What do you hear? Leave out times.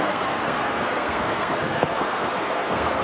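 Rushing water of a rocky mountain stream, a steady full rush of water over stones.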